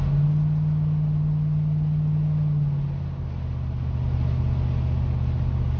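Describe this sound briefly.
Road noise heard from inside a vehicle cruising at highway speed: a steady low rumble of tyres and engine.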